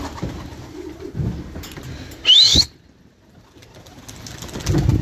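Domestic pigeons cooing, a low call about a second in and another near the end. Just before the middle comes a short, loud, high squeal, after which the sound cuts off abruptly for about a second.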